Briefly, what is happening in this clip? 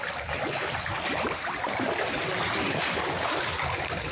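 Fast-flowing river water running past floating fish cages, an even splashing and trickling sound with many short ticks and small splashes scattered through it.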